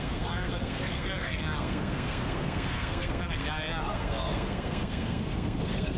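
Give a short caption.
Small outboard-powered boat running fast on open sea: the motor and the rushing wake under heavy wind on the microphone.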